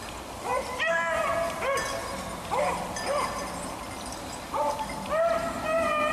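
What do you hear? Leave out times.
Beagles baying on a rabbit's trail: repeated long, drawn-out bawls in spells.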